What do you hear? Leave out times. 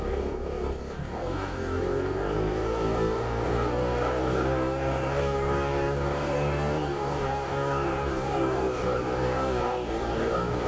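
Honda Pop 110i's 110 cc single-cylinder four-stroke engine running, its pitch rising and falling with the throttle for most of the stretch.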